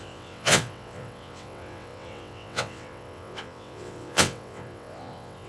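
Three sharp plastic knocks and clicks from the hinged dust-compartment lid of a Miele S381 canister vacuum cleaner being handled and shut. The first and last are the loudest.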